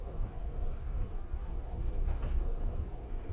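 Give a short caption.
Interior running sound of a Tsugaru 21 diesel railcar at about 40 km/h: its Niigata Tekko DMF13HZ diesel engine and wheels on rail give a steady low rumble.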